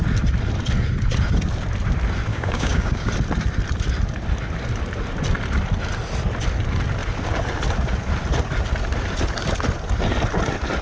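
Mountain bike being ridden down a dirt trail: a steady low rush of wind buffeting the microphone over the rattle of the bike and tyres, with frequent knocks from bumps.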